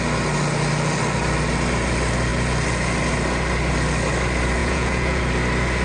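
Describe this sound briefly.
Compact diesel tractor running steadily, driving a TMG 60-inch offset flail mower whose rotor is spinning as it cuts grass.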